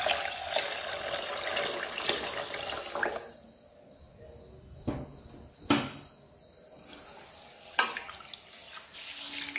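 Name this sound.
rice washing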